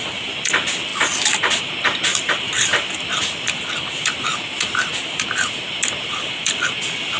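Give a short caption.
Chewing and biting into a crisp pear.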